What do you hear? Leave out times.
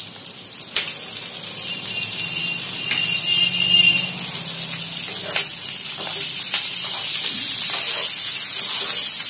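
Stuffed green chillies frying in hot oil in a non-stick pan.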